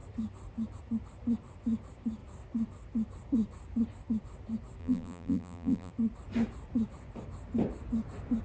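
Sleeping kitten snoring: short notes, each falling in pitch, repeating steadily about three times a second, like a tiny donkey braying.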